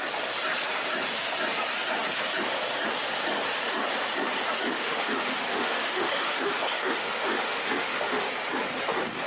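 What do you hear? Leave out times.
LMS Coronation Class 4-6-2 steam locomotive Duchess of Sutherland, a four-cylinder engine, working a train at low speed and gathering pace.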